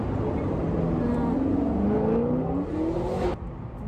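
A road vehicle's engine accelerating past, loud, its pitch climbing, then cut off abruptly about three and a half seconds in.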